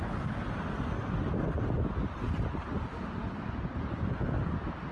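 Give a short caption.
Steady road traffic and heavy truck engines running, with wind on the microphone.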